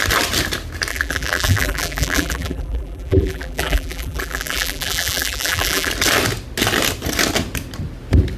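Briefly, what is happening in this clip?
Foil baseball-card pack wrappers being torn open and crinkled by hand, in repeated bursts with short pauses between them. A few sharp clicks are heard among the crinkling.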